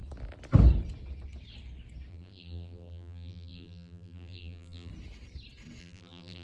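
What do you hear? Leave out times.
Nestling songbirds' high, rapid begging chirps, going on continuously over a low rumble.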